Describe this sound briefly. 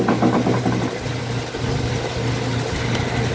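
Steady low mechanical hum of a running motor.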